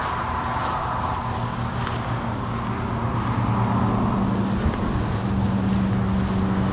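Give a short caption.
A steady, even-pitched machine hum that grows gradually louder throughout.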